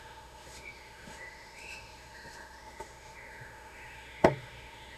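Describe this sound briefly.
Outdoor garden ambience with scattered birdsong over a steady low background hum.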